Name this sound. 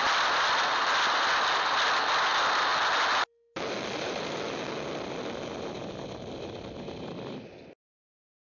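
rocket motor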